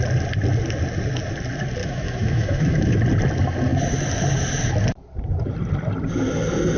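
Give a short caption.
Underwater sound through a camera housing: a low muffled rumble of water.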